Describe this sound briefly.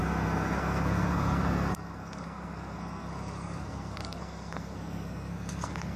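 Steady vehicle engine and road noise with a low hum.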